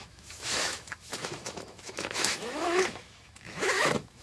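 Zipper pulls and fabric rustling in several short bouts as a packed bag that won't close is forced shut and zipped.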